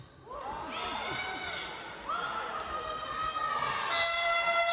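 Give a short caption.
A handball bouncing on a sports-hall floor amid high-pitched shouts from young players and spectators, echoing in the large hall.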